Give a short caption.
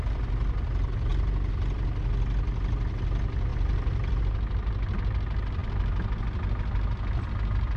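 1965 Allis-Chalmers ED40's 2.3-litre four-cylinder diesel engine running steadily while the tractor pulls a two-furrow trailed plough through the soil.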